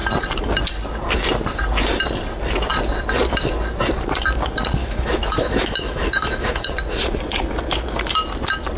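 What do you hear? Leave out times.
Chopsticks clicking and scraping against a ceramic rice bowl in rapid, irregular clinks as rice is shovelled into the mouth, with chewing mixed in.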